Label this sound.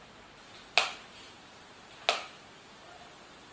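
tap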